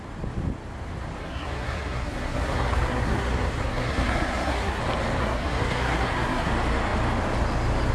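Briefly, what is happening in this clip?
Porsche 944's four-cylinder engine and road noise heard from inside the cabin while driving slowly in town traffic.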